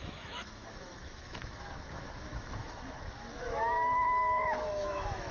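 Low rumbling outdoor noise, and about three and a half seconds in a long drawn-out yell from a person, held and then falling in pitch over about two seconds.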